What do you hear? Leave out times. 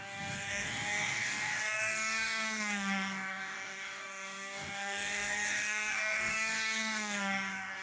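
Fox .35 two-stroke glow engine of a scratch-built Veco Chief control-line model plane running steadily in flight.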